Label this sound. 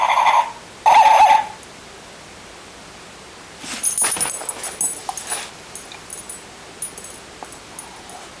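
dog toy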